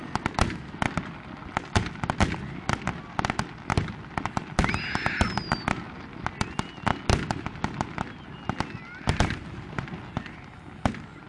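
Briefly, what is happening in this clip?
Aerial fireworks: a dense, rapid crackling and popping of many shell bursts.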